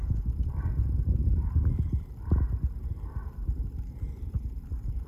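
Low wind rumble on the microphone, with light footsteps and a few knocks on stony ground and a quick cluster of clicks near the end.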